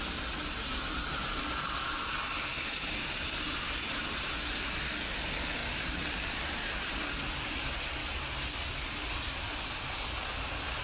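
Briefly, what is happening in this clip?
Model trains running on a layout: a steady rolling rumble of wheels on the track with a continuous hiss.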